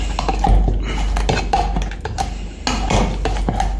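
Cocktail muddler pounding and grinding strawberries and leaves into a paste in a mixing vessel: a run of irregular knocks and scrapes, with a sharper knock a little under two seconds in and another about three seconds in.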